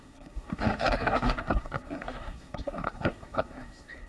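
A short laugh amid a run of irregular knocks and rustling close to the microphone, the kind made by a handheld camera being handled.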